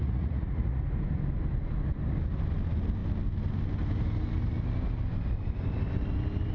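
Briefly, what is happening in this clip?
Motorcycle engine pulling away from a stop and accelerating through the gears.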